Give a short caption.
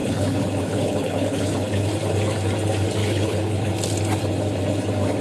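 Wet clothes being lifted, squeezed and dunked in a plastic tub of rinse water.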